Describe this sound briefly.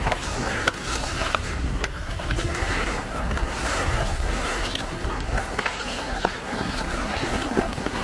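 Ice skate blades scraping and gliding on natural ice, with the sharp clacks of hockey sticks hitting the ice during a pond hockey game.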